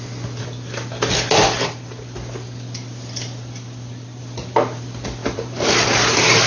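Cardboard mailer box handled on a wooden desk: a few sharp knocks, the loudest about a second in, then a rustling scrape of cardboard near the end as the flap lid is pried open, over a faint steady hum.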